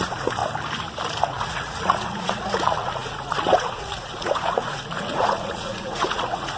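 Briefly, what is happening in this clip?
Bare feet wading through a shallow stream of running water over sand: a string of small, irregular splashes from steps in the water, over the steady rush of the current.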